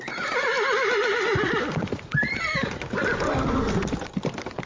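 Horse neighing: a long wavering whinny for the first couple of seconds, then a shorter call about two and a half seconds in. Hoofbeats clip-clop from about one and a half seconds in onward.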